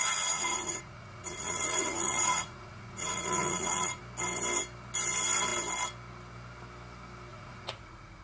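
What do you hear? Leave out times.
Oregon 410-120 chain grinder's motor humming steadily while a dressing stone is pressed against its spinning grinding wheel in five bursts of loud, high, ringing grinding. The wheel is being dressed to restore its worn profile.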